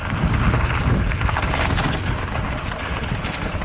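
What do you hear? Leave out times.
Wind buffeting the microphone with a low rumble, over the crunch and rattle of mountain bike tyres rolling on a dirt trail, with scattered sharp clicks throughout.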